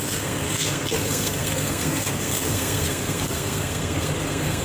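Gloved hand squeezing roasted raw mango pulp in a bowl of water: soft squelching, with a few brief sharp splashes near the first second and again a little after two seconds, over a steady background hiss.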